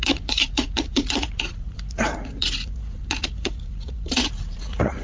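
Small metal clicks and clinks of gearbox parts and tools being handled on the gearbox casing during teardown: a quick run of light clicks, then scattered ones with a louder clink near the end.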